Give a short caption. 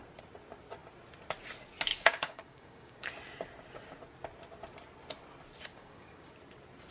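Backing being picked and peeled off strips of 3/8 inch adhesive tape on a cardstock panel, with small scratches, taps and paper rustles.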